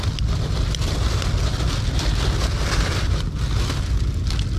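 Wind buffeting the microphone, a steady low rumble, with a few light clicks on top.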